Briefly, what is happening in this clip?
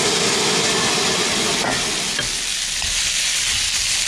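Tuna steaks and asparagus searing in a hot cast iron skillet: a steady frying sizzle.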